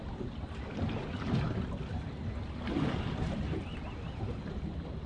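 Sea water sloshing and slapping against the hull of a small fishing boat in a choppy sea, with wind on the microphone; the water swells up in a couple of surges.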